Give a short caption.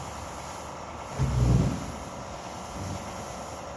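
Steady mechanical hum with a hiss over it.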